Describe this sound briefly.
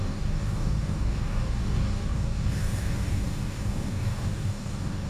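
Steady low background rumble.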